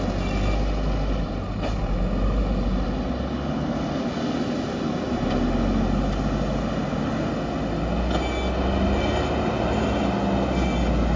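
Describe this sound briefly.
JCB 3DX Super backhoe loader's diesel engine working under load, its level rising and falling as the machine pushes earth.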